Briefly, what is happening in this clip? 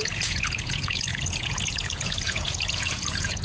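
Shallow water running and trickling along a narrow ditch, a steady splashy wash over a low steady hum.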